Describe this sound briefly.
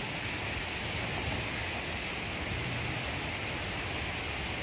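Wind blowing across the microphone outdoors: a steady rushing hiss over low, fluttering buffeting.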